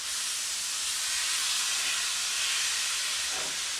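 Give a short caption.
Victorian Railways K-class 2-8-0 steam locomotive K183.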